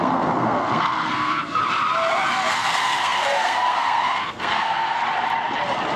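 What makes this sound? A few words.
tyre squeal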